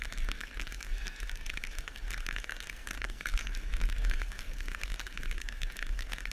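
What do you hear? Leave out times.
Snowboard sliding over fresh snow: a steady crackling hiss, full of fine ticks, that rises and falls in level. Under it runs a low rumble of wind on the camera's microphone.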